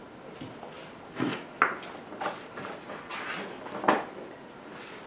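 Game cards and paper being handled on a cloth playmat: a series of short, soft rustles with a sharper tap a little under two seconds in.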